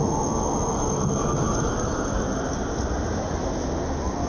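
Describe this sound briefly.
Busy city street traffic noise.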